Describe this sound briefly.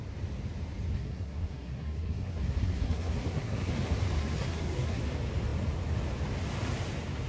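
Ocean surf: waves breaking and washing over a steady low rumble.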